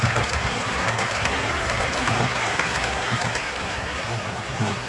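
Model railway coaches rolling past on the track: a steady rumble of wheels on rail, easing a little near the end as the rake goes by.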